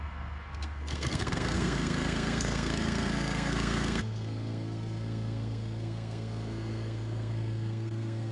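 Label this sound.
lawn mower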